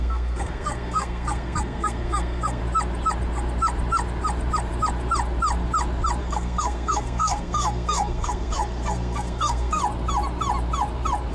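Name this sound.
puppy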